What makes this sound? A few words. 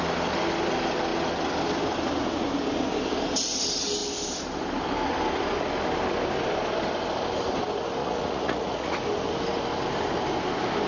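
train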